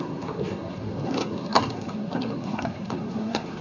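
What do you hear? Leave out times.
German Shepherd chewing raw chicken legs.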